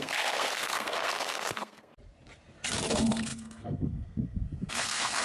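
Things being crushed under a car tyre: a loud crunching crackle lasting over a second, then, after a short lull, two shorter crunching bursts.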